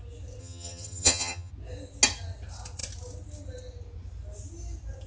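Knife cutting ginger over a stainless steel mixer-grinder jar, with two sharp metallic clinks about a second apart, roughly a second in, and a lighter one shortly after, as the blade and the pieces hit the steel jar.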